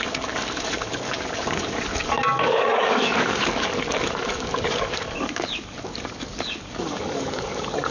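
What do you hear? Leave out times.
Long-grain rice falling in handfuls onto hot, steaming mutton masala in a large pot: a steady hiss and patter of grains and simmering sauce, in several stretches that change level abruptly.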